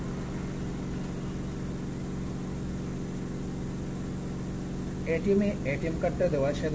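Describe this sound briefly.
Steady machine hum.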